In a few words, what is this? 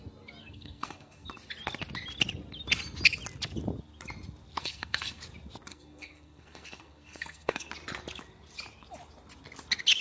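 wind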